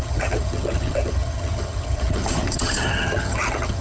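Steel architect-grind fountain pen nib scratching faintly across paper in short, uneven strokes as a word is handwritten. The nib has a good deal of feedback.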